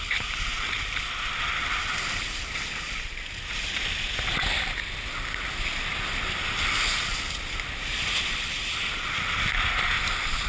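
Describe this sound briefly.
Skis swishing and scraping over soft, sticky snow, muffled by a GoPro HD Hero's protective housing, rising and falling in swells.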